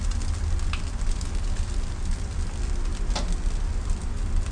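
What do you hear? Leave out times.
Food sizzling in a hot pan while being stirred, with scattered sharp clicks of a utensil against the pan.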